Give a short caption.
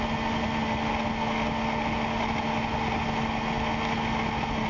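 Yamaha Viper snowmobile coasting down from about 100 mph with the throttle off.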